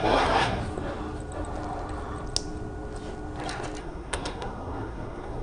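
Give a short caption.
A metal directional coupler and its coaxial test cables being handled and reconnected.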